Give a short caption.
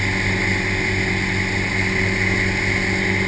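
Motorboat engine running steadily at speed while towing a water skier, over the constant rush of wake water and wind.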